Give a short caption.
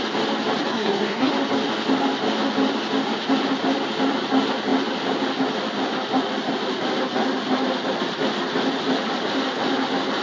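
Dog treadmill starting after a sharp click.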